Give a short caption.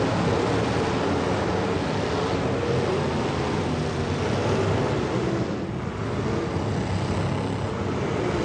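Several demolition derby cars' engines running hard and revving together, a loud, dense engine noise whose pitch wavers up and down throughout.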